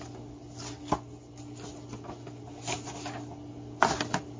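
A printed sheet of paper being picked up and handled, giving a few short rustles and crinkles, the loudest about four seconds in. A faint steady hum sits underneath.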